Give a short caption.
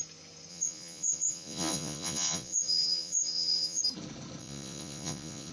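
FDM 3D printer printing, its stepper motors buzzing steadily with faint ticks.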